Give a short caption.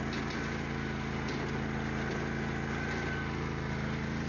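John Deere 316 lawn tractor's twin-cylinder engine running steadily as the tractor drives along.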